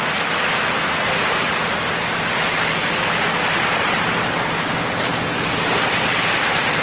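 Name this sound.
sea waves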